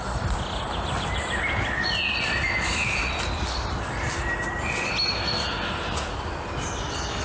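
A songbird sings a run of short, high phrases from about a second in until about halfway through, over a steady low rumble and soft footsteps on a dirt forest path.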